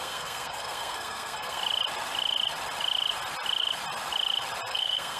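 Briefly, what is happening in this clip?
Insect chirping.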